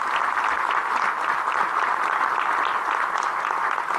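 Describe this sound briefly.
An audience applauding steadily at a low level, many hands clapping in a dense patter.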